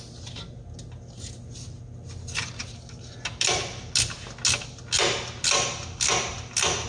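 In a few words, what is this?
ratchet wrench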